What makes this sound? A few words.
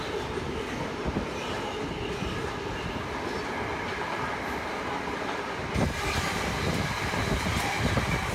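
freight train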